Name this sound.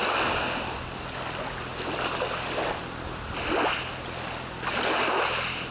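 waves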